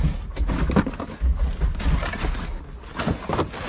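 Rustling and knocking of gear being rummaged through by hand: plastic bags crinkling and boxes and objects being shifted and bumped, with repeated dull thumps.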